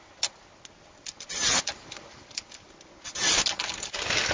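Pine boards being handled and lined up on a wooden floor: a few faint clicks and knocks, a short scrape near the middle, then a longer stretch of scraping and light knocking near the end.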